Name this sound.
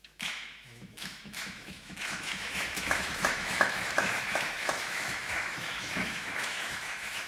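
applause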